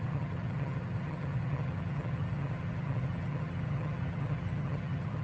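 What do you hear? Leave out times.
Heavy diesel truck engine running.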